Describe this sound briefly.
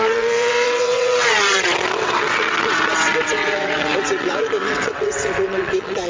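Superstock 1000-class superbike racing at full throttle up a hill-climb course, its engine screaming high and climbing in revs, with sudden drops at upshifts.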